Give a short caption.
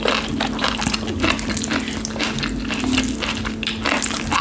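Close-miked eating sounds of two people eating kadhi pakoda and rice with their fingers: wet chewing, lip smacks and many short clicks, with occasional crunches. A steady low hum runs underneath.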